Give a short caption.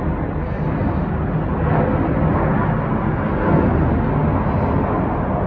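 Steady low rumble and hiss of background noise.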